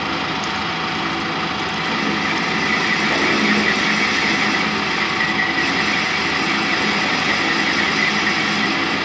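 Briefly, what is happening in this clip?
Metal-turning lathe running, its cutting tool turning a bolt.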